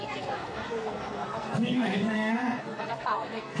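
Speech in Thai over the chatter of many people talking at once in a studio hall.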